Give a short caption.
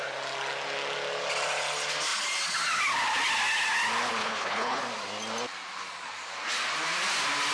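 Rally cars at full throttle, engines revving up and down through gear changes, a Mitsubishi Lancer Evolution's tyres skidding as it slides through a tight corner.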